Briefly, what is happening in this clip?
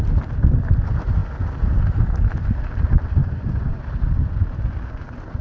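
Loud, uneven wind buffeting and rumbling on the microphone of a rider moving along a trail.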